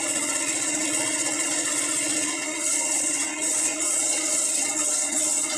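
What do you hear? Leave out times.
Electric hand mixer running steadily at one speed, its motor humming at a constant pitch while the wire beaters whip egg mixture in a stainless steel bowl.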